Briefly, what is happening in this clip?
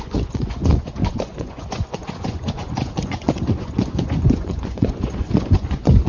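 Horse hoofbeats on a trail while riding, a fast, continuous run of clip-clop strikes.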